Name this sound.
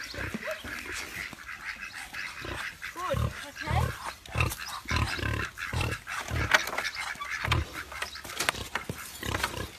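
pig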